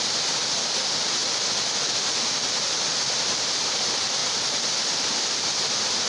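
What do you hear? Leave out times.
The Dzhur-Dzhur waterfall pouring from its limestone ledge into the pool below.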